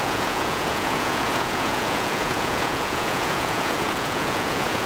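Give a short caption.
Rain pouring down steadily, a dense even hiss that does not let up.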